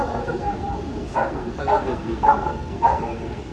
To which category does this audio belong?
Sound effects > Animals